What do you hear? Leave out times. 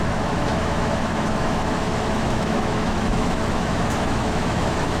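Steady whir of running machinery, like a fan or motor, with a low hum and a higher held tone that do not change.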